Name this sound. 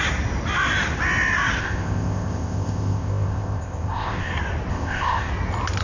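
crow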